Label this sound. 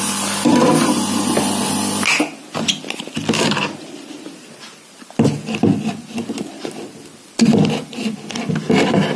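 hot air gun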